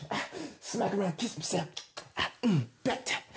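A man's voice making short wordless vocal sounds: falling cries and breathy, percussive mouth noises in quick bursts.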